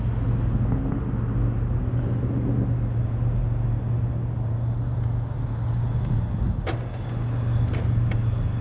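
Steady low engine hum that holds the same pitch throughout, with a few sharp clicks about seven seconds in and again near the end.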